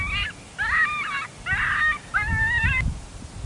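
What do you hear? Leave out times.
Canine whining and whimpering.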